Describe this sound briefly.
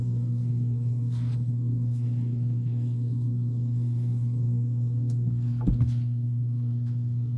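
A steady low hum runs throughout.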